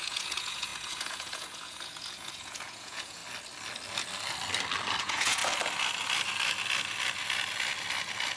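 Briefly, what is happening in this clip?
Battery-powered TrackMaster Thomas toy engine running on plastic track.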